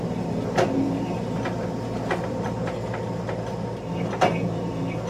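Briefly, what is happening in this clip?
Metal lathe running, turning a spur gear in a four-jaw chuck.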